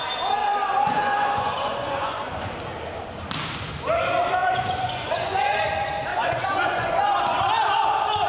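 Volleyball play in a gymnasium: players shouting and calling, with a few sharp smacks of the ball being served and hit, echoing in the hall.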